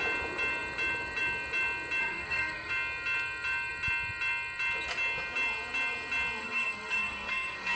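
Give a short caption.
The tail of a long freight train of autorack cars rolling past on jointed rail, wheels rumbling and clattering.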